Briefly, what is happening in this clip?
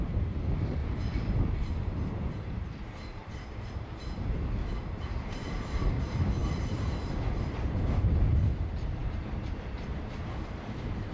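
A train rolling past.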